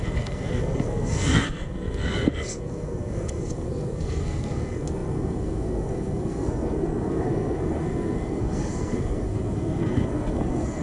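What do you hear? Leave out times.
Steady low rumble of wind buffeting the camera's microphone.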